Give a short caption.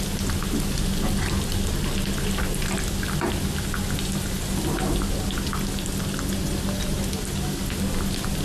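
Beef kababs shallow-frying in oil in a pan, a steady sizzle, with scattered clicks and knocks of a metal spoon against the pan as the fried kababs are lifted out.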